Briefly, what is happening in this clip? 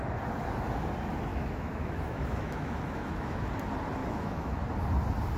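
Steady street traffic noise, with a low rumble of passing vehicles that swells slightly now and then.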